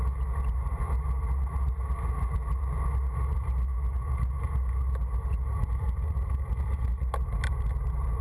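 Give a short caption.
Steady wind rumble on the microphone of a bike-mounted camera during a fast road-bike descent, with tyre and road noise underneath.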